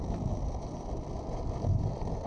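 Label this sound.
skateboard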